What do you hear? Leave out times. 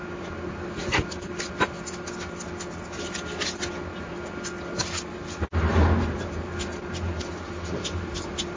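Small scissors snipping and light clicks and rustles as pressed dried flowers and leaves are cut and picked apart, over a faint steady hum.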